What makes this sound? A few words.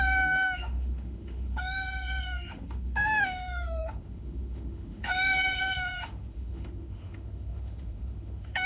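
cat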